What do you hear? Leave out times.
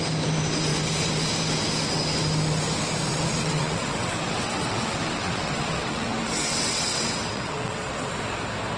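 KTM ETS electric train running past the platform.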